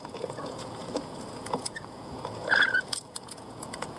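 Rainbow lorikeets feeding at a wooden seed tray: scattered small clicks and taps of beaks and feet on seed and wood, with one brief louder sound about three seconds in.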